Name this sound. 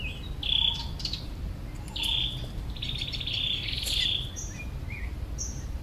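bird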